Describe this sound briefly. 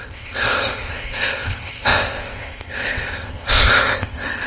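A person breathing heavily, close to the microphone.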